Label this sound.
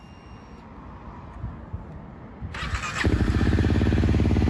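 motorcycle engine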